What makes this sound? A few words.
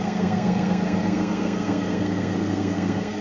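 washing machine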